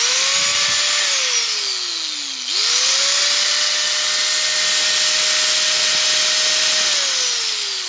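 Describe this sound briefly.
Saikyo 100 mm, 950 W angle grinder with a paddle switch, test-run with no load.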